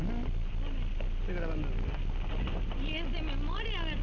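Inside the cab of a vehicle driving on a rough gravel road: a loud, steady low rumble from the engine and tyres, with indistinct voices talking over it.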